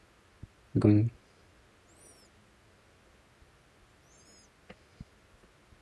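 A few faint computer mouse clicks, two near the start and two near the end, with faint high-pitched chirps twice in between.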